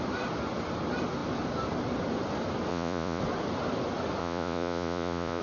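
Heavy surf: large waves breaking one after another on the shore, a steady, unbroken rushing wash of water.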